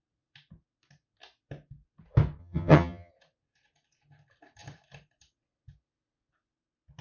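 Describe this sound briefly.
Small scattered clicks and taps of screws and a hex key being worked on a telescope camera rotator's metal housing.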